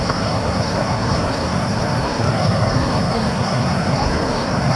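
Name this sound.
cricket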